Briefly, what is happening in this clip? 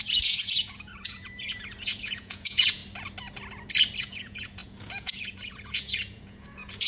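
Caged lovebirds chirping.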